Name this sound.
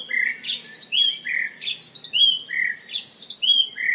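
bird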